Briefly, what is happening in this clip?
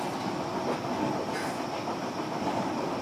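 JR Kyushu 305 series electric train running, heard from inside motor car MoHa 305-105.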